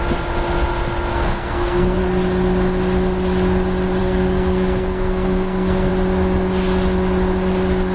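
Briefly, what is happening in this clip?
Yamaha 115 outboard motor running steadily at speed, a droning engine tone over rushing wind and water spray.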